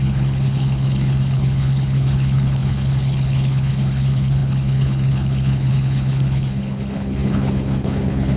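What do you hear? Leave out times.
Cessna 206 seaplane's piston engine and propeller droning steadily in cruise, heard inside the cabin.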